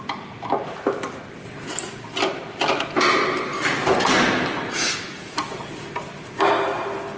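Tools and metal parts knocking and clinking during a teardown, as irregular clicks and clanks, some with a short metallic ring. The loudest come about four and six seconds in.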